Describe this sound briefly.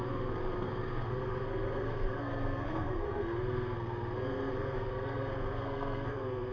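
Sigma 250cc motorcycle engine running while it is ridden.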